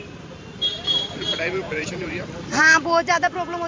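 Road traffic: a motor vehicle going past with engine and tyre noise, then people's voices near the end.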